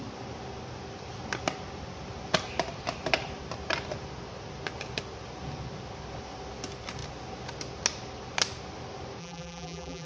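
Sharp plastic clicks and snaps as a battery is pressed into a Micromax Q440 smartphone and its plastic back cover is snapped on, in an irregular run of a dozen or so clicks, over a steady background hum.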